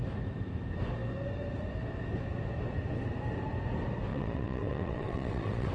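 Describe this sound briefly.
Taipei Metro C301 train heard from inside the car as it pulls away from a station: a motor whine rises steadily in pitch as the train accelerates, over steady running noise.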